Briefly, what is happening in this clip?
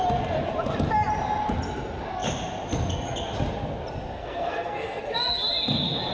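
Basketball game in a gymnasium: a ball dribbling on the hardwood floor amid the shouts and chatter of players, coaches and spectators, echoing in the hall.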